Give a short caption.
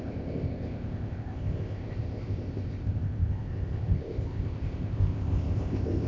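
Freight train cars (covered hoppers and tank cars) rolling past close by.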